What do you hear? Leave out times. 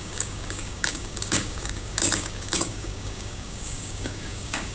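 Light, scattered clicks and taps of a small Phillips screwdriver and fingers working on the battery screws and parts of an opened laptop.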